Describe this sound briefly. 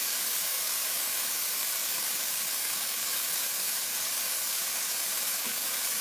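Chicken, jalapeño and ginger stir-fry sizzling in a nonstick frying pan: a steady hiss.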